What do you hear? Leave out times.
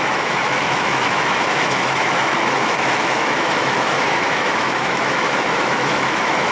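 Miniature ride-on park train running along its track, heard from one of its cars.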